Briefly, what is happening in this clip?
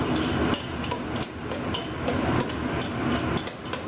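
Chopped onions sizzling in a stainless steel pot while metal tongs stir them, with frequent scraping and clinking of the tongs against the pot.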